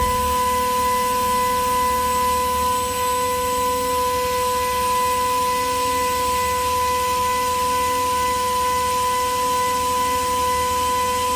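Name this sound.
milling spindle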